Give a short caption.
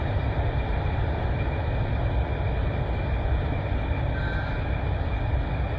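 Heavy diesel engine of a BharatBenz multi-axle tipper truck running steadily at low revs as the truck creeps forward, a continuous low rumble.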